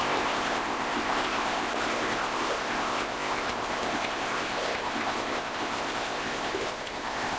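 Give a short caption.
Shallow mountain stream running over rocks.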